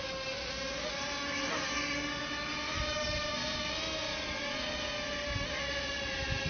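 Reely MC 120 micro quadcopter hovering and flying, its small electric motors and propellers making a steady high buzzing whine whose pitch wavers slightly up and down as the throttle changes.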